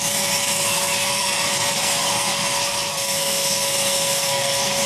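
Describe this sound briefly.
An electric motor switches on and spins up.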